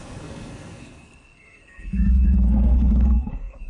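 A lion roaring once: a single deep, loud roar begins about one and a half seconds in and lasts a little over a second.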